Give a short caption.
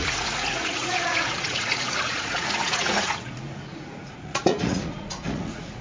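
A stream of water running into a metal pot of cut fish pieces to rinse them.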